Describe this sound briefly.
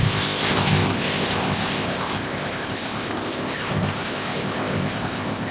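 Film sound of a wooden railway bridge being blown up with a train on it.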